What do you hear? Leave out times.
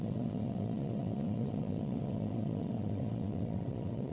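Airliner cabin noise on final approach: a steady low rumble of the jet engines and rushing air heard from inside the cabin.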